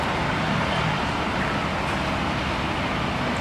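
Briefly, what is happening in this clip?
Steady low drone of idling vehicle engines over general street noise.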